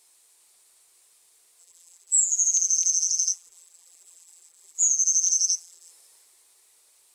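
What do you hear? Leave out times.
Long-tailed tits calling: a quick run of four very thin, high notes.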